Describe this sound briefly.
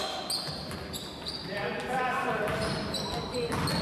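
A basketball being dribbled on a gym court, with voices of players and spectators echoing in a large hall.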